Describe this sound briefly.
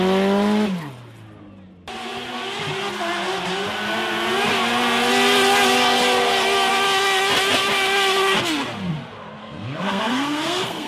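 Drift cars' engines held at high revs and swooping up and down under throttle, with tyres squealing and skidding.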